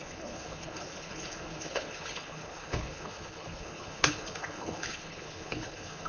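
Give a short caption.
Thick coconut-milk curry stirred with a wooden spatula in a pan: soft wet squelching with scattered light clicks, over a faint steady hiss.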